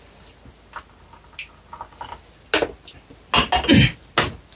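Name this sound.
clicks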